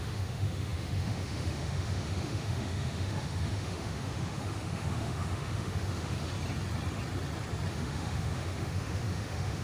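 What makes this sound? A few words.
ambient noise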